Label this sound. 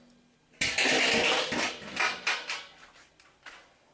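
metal basin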